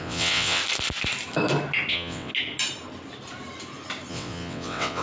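A spoon clinking and tapping against a steel bowl in a quick, irregular run of strokes, some ringing briefly, as ground cumin and ginger paste are stirred with water into a paste. The tapping stops about three seconds in.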